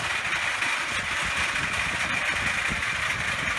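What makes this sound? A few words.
hydraulic pump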